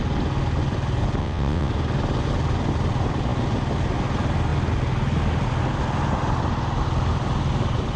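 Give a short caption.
Royal Enfield Classic's single-cylinder engine running at a steady cruising speed, its exhaust note held even with no revving, over a steady rush of wind.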